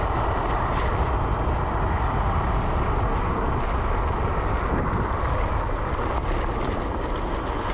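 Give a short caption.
Wind rushing over the microphone and tyre noise from an electric scooter riding along a road at speed: a steady, unbroken noise with a heavy low buffeting.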